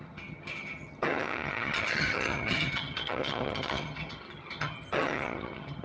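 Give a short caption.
Tubular steel livestock gates rattling and clanging as they are handled and swung shut, with three loud metal clangs.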